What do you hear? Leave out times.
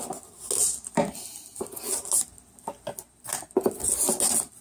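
Plastic shrink-wrap on a laptop box being worked loose and torn off.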